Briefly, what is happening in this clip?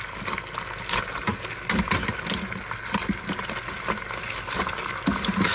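Goat meat, carrots and red onion sizzling in a hot cooker pot, with frequent clicks and knocks of tongs stirring against the pot.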